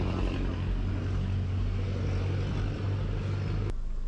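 A vehicle engine running, a steady low hum. Just before the end it cuts off abruptly to a different engine rumble heard from inside a van's cab.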